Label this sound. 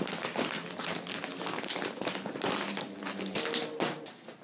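plastic bag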